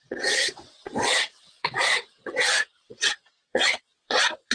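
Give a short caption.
Chopped garlic and onions being scraped off a plastic cutting board into a frying pan.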